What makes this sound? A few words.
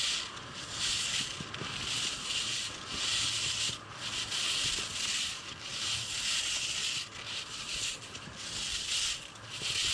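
skis on snow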